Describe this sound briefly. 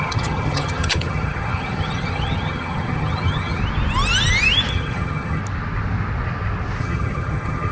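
Wind rumbling on the microphone of a camera worn outdoors, with scattered bird calls over it.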